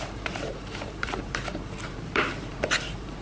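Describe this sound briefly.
Spatula scraping sponge cake batter out of a mixing bowl: a run of soft scrapes and light taps.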